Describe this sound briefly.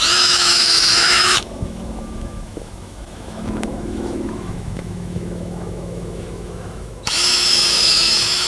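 Cordless drill boring holes into an avocado tree's flare roots.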